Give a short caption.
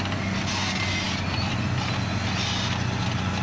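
Caterpillar 631E wheel tractor-scraper being push-loaded by a Caterpillar D10R bulldozer, their big diesel engines running hard under load, with the engine note shifting as they work and scattered metallic clanks.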